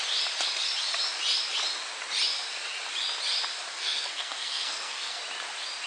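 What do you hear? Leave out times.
Birds twittering in a dense, rapid chatter of high chirps over a steady outdoor hiss.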